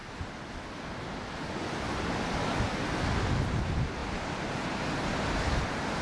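Baltic Sea surf breaking along the beach, a continuous wash that slowly builds over the first few seconds, with wind buffeting the microphone.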